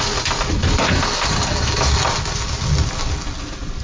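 Crackling and scraping of the cut steel shells of an old water heater tank rubbing as the top half is lifted off the bottom, with a few sharper scrapes about half a second and a second in, then fading.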